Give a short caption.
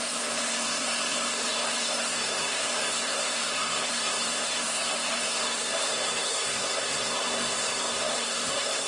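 Milling machine spindle running steadily while a small drill bit bores tapping holes for M2 threads into an aluminium plate: a constant motor and gear drone with a steady hum.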